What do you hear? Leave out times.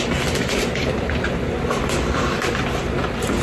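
Red cardboard box of an Estee Lauder eyeshadow palette being handled and opened by hand: faint scattered taps and small scrapes.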